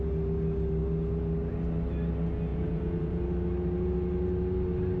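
Side-by-side UTV engine running steadily at an easy cruise on a dirt trail, heard from the cab, its pitch easing slightly lower about halfway through.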